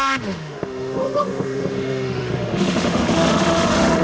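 Snowmobile engine revving. It drops off right at the start and runs at a steady speed for a couple of seconds. About two-thirds of the way through it opens up, louder and rougher, and holds high revs to the end.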